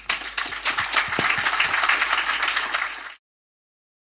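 Audience applauding, a dense patter of many hands clapping, cut off abruptly near the end.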